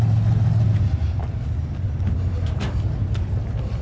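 A car engine running at low revs, a steady low rumble that eases off a little after about a second, with a few faint clicks over it.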